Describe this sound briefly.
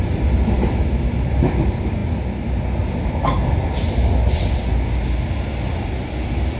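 NMBS/SNCB classic electric multiple unit train running, a steady low rumble with a few brief sharp sounds over it.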